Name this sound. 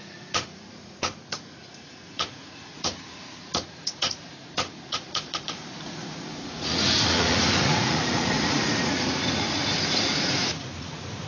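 forging hammer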